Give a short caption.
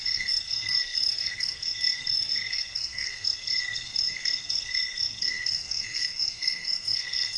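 A chorus of night insects, several kinds calling at once at different pitches and rhythms.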